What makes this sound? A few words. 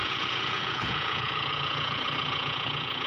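car engine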